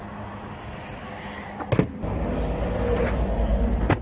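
Handling noise from cardboard boxes being opened and searched inside a truck trailer, with a sharp click about two seconds in and a low rumble after it.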